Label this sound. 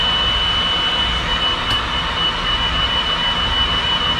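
heat gun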